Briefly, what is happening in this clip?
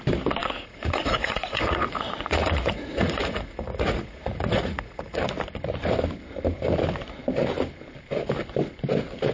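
Footsteps on wooden stairs and a wooden boardwalk: an uneven run of knocks and scuffs, with rustle from handling the camera.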